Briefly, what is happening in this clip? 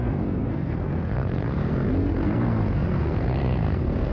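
Enduro racing motorcycle's engine heard from the onboard camera, running hard, its pitch rising and falling continuously with throttle and gear changes.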